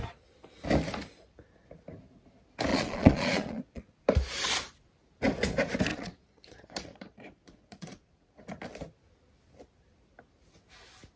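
Irregular rustling and scraping from things being handled, in a series of short bursts, loudest between about two and a half and four and a half seconds in, with fainter ones after.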